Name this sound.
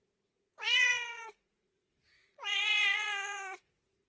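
cat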